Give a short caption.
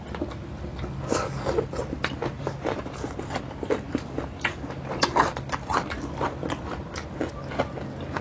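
Close-miked eating of crispy deep-fried pork knuckle: rapid crunching, biting and wet chewing from people eating with their hands.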